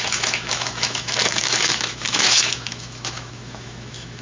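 Clear plastic packaging bag crinkling as hands unwrap a small cable part, loudest about two and a half seconds in, then dying away after about three seconds.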